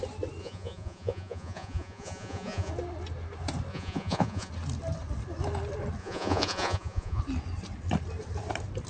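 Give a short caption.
Hollow concrete blocks being set on a wall: scattered sharp knocks and scrapes. Faint voices and a low hum run underneath.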